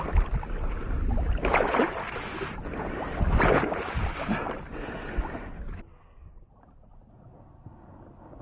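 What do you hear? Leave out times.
Water splashing and sloshing around a fishing kayak in an irregular wash, with sudden louder splashes.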